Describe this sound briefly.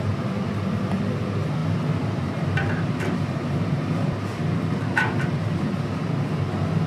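Ramen-shop kitchen working sounds: a steady low hum of equipment with scattered light clinks and knocks of utensils and dishes.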